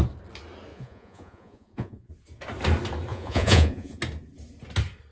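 Bosch Serie 4 dishwasher door unlatched and opened with a clunk, then the lower wire basket rattling and knocking as it is slid out and lifted clear of the stainless steel tub, loudest about three to four seconds in.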